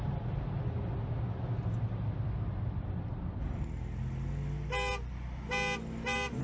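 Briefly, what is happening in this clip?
Car engines accelerating hard at motorway speed, heard from inside a car cabin over loud rushing wind. There are three short horn toots.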